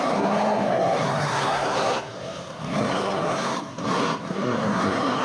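Mud racing truck's engine revving hard as it runs the mud track, its pitch climbing; the revs fall sharply about two and a half seconds in and again a little over a second later, each time climbing back up.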